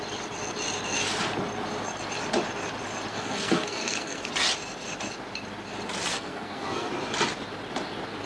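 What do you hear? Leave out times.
Steel mason's trowels scraping mortar off mortar boards and onto concrete blocks.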